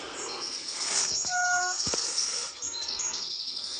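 Woodland birds singing: a quick series of high chirps repeating steadily, with a brief lower whistled note about one and a half seconds in.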